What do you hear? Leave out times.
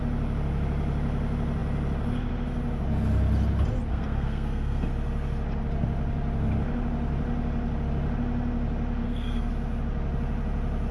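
Kubota KX040 mini excavator's diesel engine running steadily while the boom and bucket work the soil.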